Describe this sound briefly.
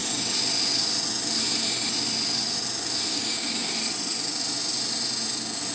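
Tiger eye stone on a dop stick ground against a spinning soft 280-grit diamond wheel of a cabbing machine: a steady hiss while the stone is pressed to the wheel.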